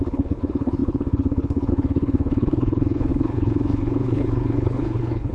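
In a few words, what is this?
motorcycle engine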